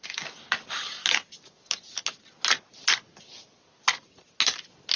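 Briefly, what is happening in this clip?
Plastic and metal makeup compacts clicking and clattering as they are picked up and set down one after another on a pile, in quick irregular knocks with a few longer scraping rattles.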